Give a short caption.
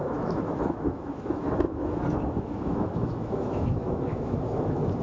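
Thunder rolling after a long lightning bolt.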